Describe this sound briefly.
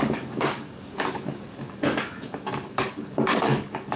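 Saw chain and guide bar of an AL-KO EKS 2000/35 electric chainsaw being fitted back on by hand: irregular metal clicks, rattles and knocks as the chain is looped around the drive sprocket and the bar is seated.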